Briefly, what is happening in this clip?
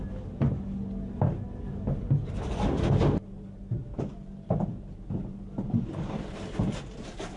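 Irregular knocks and thumps with rustling of fabric and webbing as soldiers handle and pull on their kit and body armour in a small room.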